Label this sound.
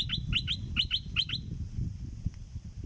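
bulbul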